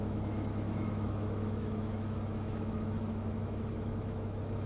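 Minibus share-taxi (mikrolet) driving, heard from inside its cabin: a steady, loud engine and road drone.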